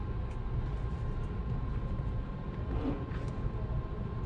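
A knife cutting and prying the old outsole away from the welt of a leather work boot, with faint scraping clicks and a brief tearing sound about three seconds in as the sole comes loose. A steady low rumble with a constant hum runs underneath.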